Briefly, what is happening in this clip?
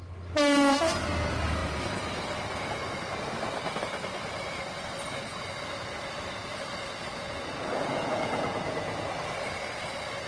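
Class 66 diesel locomotive's two-stroke V12 engine growing louder as it approaches.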